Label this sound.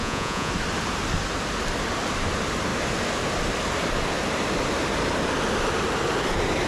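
river rapids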